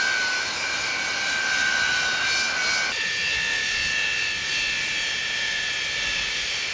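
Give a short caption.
AV-8B Harrier II's Pegasus turbofan engine running, a loud steady jet whine with high-pitched tones over a rushing roar.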